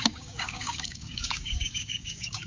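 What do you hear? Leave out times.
Shallow flooded paddy water being stirred by hands.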